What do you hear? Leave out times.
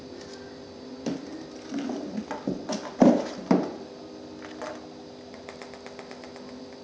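Cat scrabbling inside a cardboard box and batting at a ping pong ball: irregular knocks and scratching on the cardboard.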